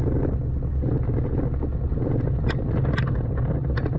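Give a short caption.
Car driving.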